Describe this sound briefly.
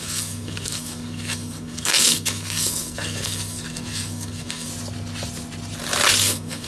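Baked floral foam crushed and crumbled between the fingers: dry crunching and crackling in irregular bursts, some long and some short.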